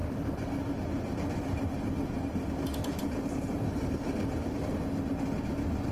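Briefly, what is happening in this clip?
Diesel suburban railcar running along the track, heard from inside the cab: a steady engine drone with a constant hum over the rumble of the wheels on the rails.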